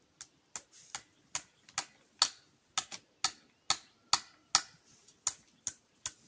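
Hammer driving nails into a wooden post through plastic sheeting: a steady run of about seventeen faint, sharp strikes, two to three a second.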